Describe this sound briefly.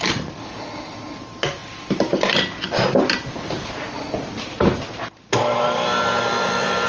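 A plastic spatula knocks and scrapes flour out of a measuring cup over a stand mixer's steel bowl in a string of irregular taps.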